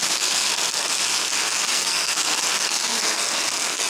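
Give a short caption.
Stir-fried noodles sizzling on a hot iron sizzling platter: a steady hiss.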